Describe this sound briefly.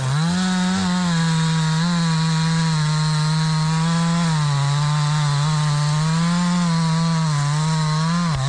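Hyundai Turbo 650 two-stroke chainsaw. It is revved in quick blips.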